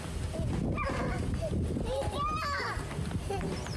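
Young children's voices calling out and squealing in short high cries as they play and run about, over a steady low background hum.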